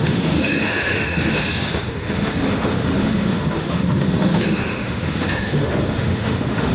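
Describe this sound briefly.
Norfolk Southern freight train's covered hopper cars rolling past: a steady rumble of steel wheels on rail.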